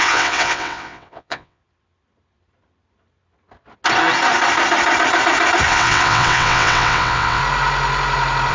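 Car engine cranking on its starter, a rapid even beat of several pulses a second that dies away. After a dead-silent gap of about two seconds it cranks again, catches about five and a half seconds in and settles into a steady idle.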